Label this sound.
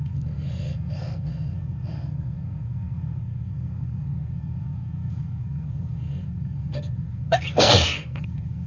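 sneeze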